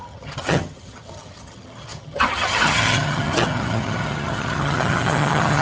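A car door shuts, then a car engine starts about two seconds in and runs steadily, with a second door shutting a second later, as the car drives off over gravel.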